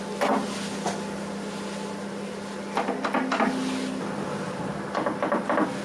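Keys of a Canon Canola 130S transistor-logic calculator clacking as a number is typed in, in short groups of several presses, over a steady low hum.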